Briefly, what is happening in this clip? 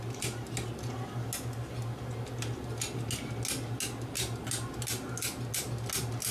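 Cotton swab scrubbing the spring terminals in a remote control's battery compartment, cleaning off leaked alkaline battery corrosion.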